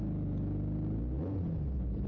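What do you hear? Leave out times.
Suzuki Hayabusa's inline-four engine running loud.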